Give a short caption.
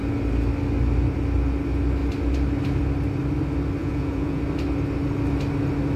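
Cabin sound inside a moving Volvo B12BLE bus: the rear-mounted diesel engine drones low, its pitch stepping up and down with speed and gear changes, under a steady loud hum from the air conditioning, which is noisy enough to drown out talk.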